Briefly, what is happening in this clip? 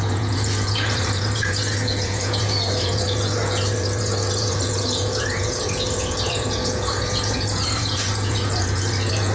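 Aqua One Maxi 103f internal aquarium filter running: a steady trickle and splash of moving water over a low, steady hum.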